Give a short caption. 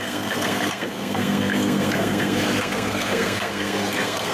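Vibratory bowl feeder running with a steady buzzing hum as loose small metal parts rattle and chatter around its spiral track.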